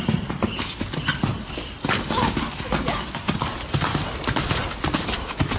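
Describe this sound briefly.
Hoofbeats of a young piebald mare cantering and jumping under a rider on wet sand.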